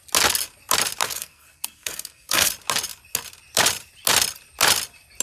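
Cleaver chopping a raw duck into pieces on a thick round wooden chopping block: about ten sharp chops, roughly two a second, with short pauses between runs.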